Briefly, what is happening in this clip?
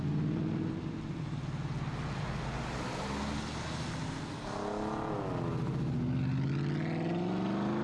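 Alfa Romeo Giulia Quadrifoglio's 2.9-litre twin-turbo V6 accelerating hard in several pulls, the engine note climbing steeply in pitch through the gears.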